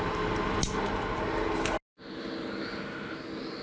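A single sharp click as the RJ45 plug of a CAN cable snaps into an inline joiner, over a faint steady hum. After about two seconds that background cuts off and a fainter steady hum follows.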